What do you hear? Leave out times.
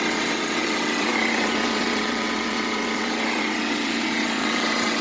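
A 6,000-watt diesel generator running steadily, a loud, even engine sound.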